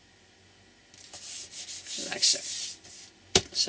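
Hands rubbing and smoothing freshly glued paper down flat on a board-backed lapbook cover: a dry swishing rub for about two seconds, then two sharp taps near the end as hands come down on the board.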